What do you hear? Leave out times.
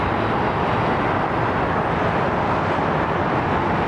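Steady, loud vehicle roar: an even rushing noise with no clear pitch.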